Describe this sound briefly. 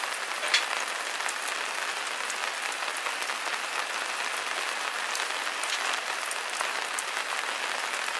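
Steady rain hiss.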